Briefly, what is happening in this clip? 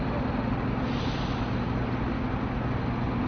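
Boeing 747-400 freighter's four jet engines running at idle as the aircraft slows and rolls out after landing, a steady low rumble.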